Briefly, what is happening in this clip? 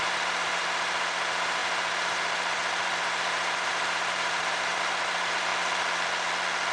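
Caterpillar 3176 inline-six diesel truck engine idling steadily, heard up close in the engine bay.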